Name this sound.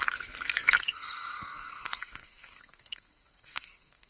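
water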